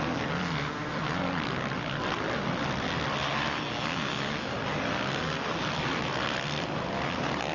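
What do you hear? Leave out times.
Several motocross bikes' engines running hard at once as they race over the dirt track, blending into a steady, mixed engine drone.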